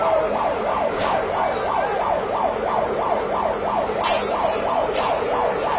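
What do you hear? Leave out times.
Emergency vehicle siren.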